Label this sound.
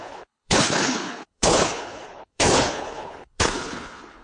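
gunfire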